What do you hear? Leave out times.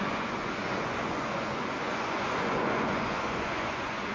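Jet engines of a Boeing 767 airliner during its landing rollout.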